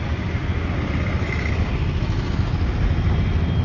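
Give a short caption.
Motor vehicle engine running with a low, evenly pulsing rumble that grows steadily louder.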